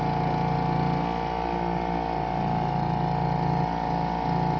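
Outboard motor on an inflatable boat running at a steady cruising speed, with an even drone.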